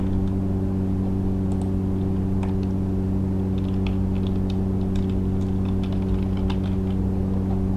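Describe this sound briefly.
Computer keyboard typing in irregular bursts of key clicks, with pauses between, over a steady low hum.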